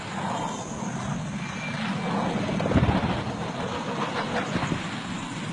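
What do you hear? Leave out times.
Military transport helicopter running, its rotor and turbine engines giving a steady rush with an uneven pulsing beat.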